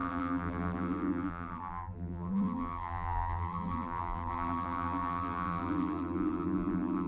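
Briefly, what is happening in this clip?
BMW E36 drifting.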